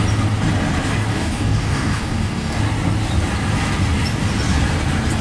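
CSX coal train hopper cars rolling past close by: a steady low rumble of steel wheels on the rails.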